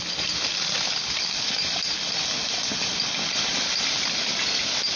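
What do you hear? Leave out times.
A horse dragging logs on a small wheeled logging trailer over woodland floor: crackling and rustling of leaf litter and twigs, with many short clicks and knocks throughout.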